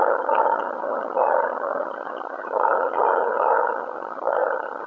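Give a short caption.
Shelter dogs in the kennels barking over and over, in short barks that come in quick clusters.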